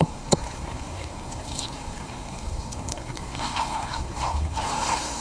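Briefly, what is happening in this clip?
A pestle pounding red chilies and garlic in a wooden mortar.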